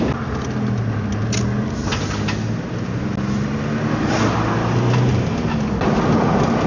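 Van engine running steadily while driving along the road, with tyre and road noise, heard from inside the cab. The engine note drifts a little in pitch.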